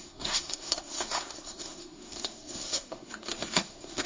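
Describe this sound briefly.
Stiff cardboard being handled and folded by hand as a storage box is assembled: irregular taps, scrapes and rubbing of panels sliding and being pressed into place.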